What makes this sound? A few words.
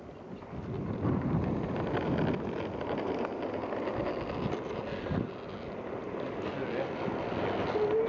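longboard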